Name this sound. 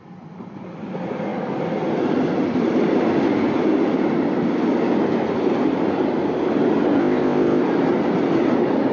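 freight train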